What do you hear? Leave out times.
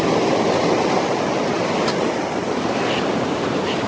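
A motorboat's engine runs steadily under a rush of wind on the microphone and water.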